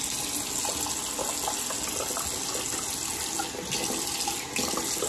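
Bathroom sink tap running steadily while water is splashed onto the face.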